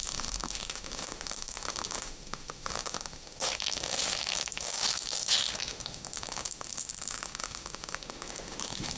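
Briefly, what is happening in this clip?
Ice cubes in a flexible silicone honeycomb ice-cube tray being squeezed and bent close to the microphones: irregular crunching and crackling of the ice, with sharp clicks.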